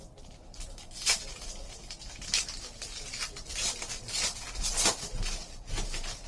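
Foil wrapper of a 2015 Panini Diamond Kings baseball card pack being torn open and crinkled by hand: a string of short crackling rustles.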